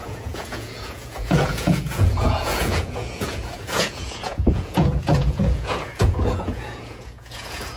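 Irregular clicks and knocks of metal pipe fittings and tools being handled on boiler piping, with a few low muffled vocal sounds.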